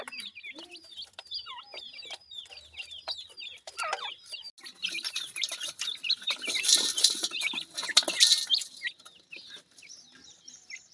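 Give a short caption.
Young francolin chicks keep up a steady stream of short, high peeping chirps while they feed.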